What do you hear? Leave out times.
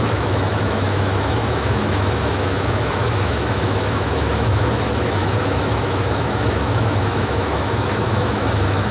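Steady rush of running water, holding an even level throughout.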